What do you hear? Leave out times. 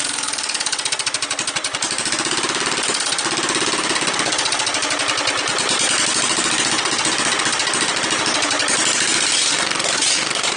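Simplicity garden tractor engine running with its muffler removed, exhausting through a short open pipe: a loud, rapid popping exhaust note.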